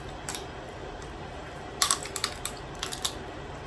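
Snow crab leg shell cracked and snapped apart by hand: one sharp crack about half a second in, then a quick run of cracks and clicks about two to three seconds in.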